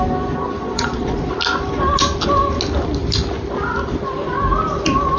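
Close-up chewing and mouth sounds of people eating chicken with their hands, with about half a dozen sharp smacks and clicks spread through it.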